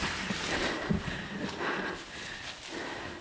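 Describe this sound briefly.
A tracking dog breathing and sniffing close up while it pushes through long grass and scrub, with the vegetation rustling and brushing past.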